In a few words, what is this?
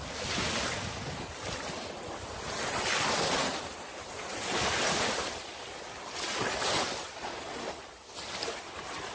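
waves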